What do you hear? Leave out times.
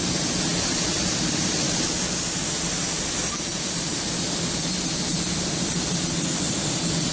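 Steady hiss of a painting robot's compressed-air spray gun coating plastic car bumpers, over a low hum from the paint booth's ventilation. It starts and cuts off abruptly.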